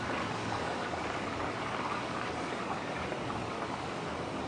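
Bicycle rolling along on pavement: a steady hiss of tyres on the ground with faint light crackles.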